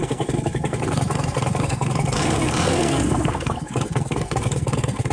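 Boxer-twin (horizontally opposed two-cylinder) motorcycle engine running, heard close at its chrome exhaust as an even run of firing pulses.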